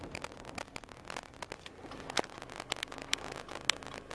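Irregular crackling with scattered sharp clicks, a few louder ones in the second half, over a faint steady low hum.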